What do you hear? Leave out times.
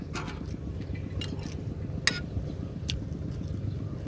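Metal spoon clinking now and then against china plates and bowls as someone eats, a dozen or so sharp separate clinks over a steady low hum.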